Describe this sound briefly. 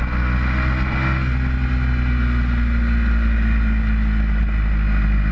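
Ducati V-twin motorcycle engine under hard acceleration on track.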